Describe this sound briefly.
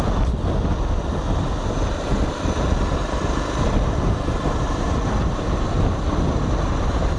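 Wind buffeting the microphone on a moving Honda XR 250 Tornado, over the bike's single-cylinder four-stroke engine running at cruising speed.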